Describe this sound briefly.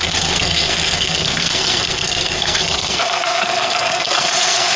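Outboard motor on an inflatable boat running steadily, with wind and water noise as the boat moves across the lake.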